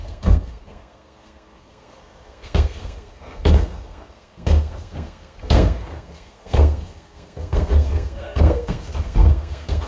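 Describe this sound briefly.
Irregular knocks and thumps, many of them heavy, from things being handled and bumped close to the microphone, with a few short bits of voice.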